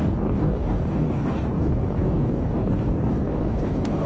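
Cabin noise of an Airbus A320-family jet airliner climbing just after takeoff: a loud, steady rumble of the engines and rushing air heard from inside the cabin.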